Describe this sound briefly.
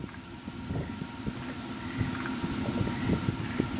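Wind buffeting the microphone.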